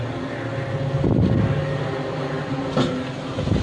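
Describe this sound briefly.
Steel pan lid being handled on a pan on the stove: a few light knocks and clinks.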